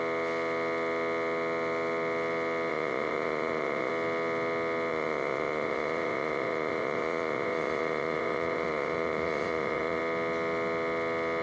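A steady electrical hum with a buzzy, many-toned sound, holding at one pitch and one level throughout.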